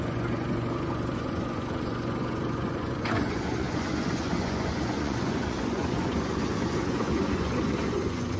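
2008 Mercury 90 hp four-stroke outboard, cowling off, idling steadily with its lower unit in a test barrel of water. A single sharp knock comes about three and a half seconds in.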